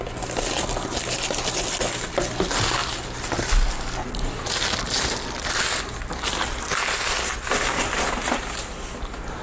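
Hands handling small cardboard trading-card boxes, with crinkling of wrapping and scattered light knocks and scrapes as the boxes are shifted and restacked.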